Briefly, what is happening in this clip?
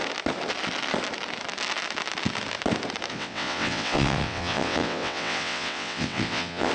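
Fireworks display.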